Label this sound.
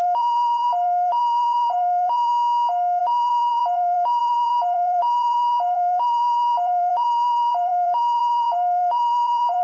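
fire engine siren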